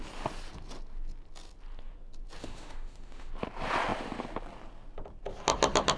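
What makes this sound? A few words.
marking tool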